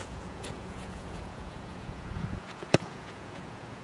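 A single sharp thud about three seconds in: a boot striking an Australian rules football on a goal kick, over a steady low outdoor background.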